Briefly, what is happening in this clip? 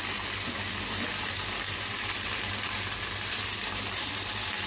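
Oil sizzling steadily around banana-leaf-wrapped bhetki fish parcels (paturi) shallow-frying in a pan.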